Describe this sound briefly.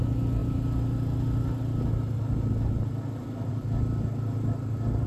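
Car driving along a road, heard from inside the car: a steady low hum of engine and road noise.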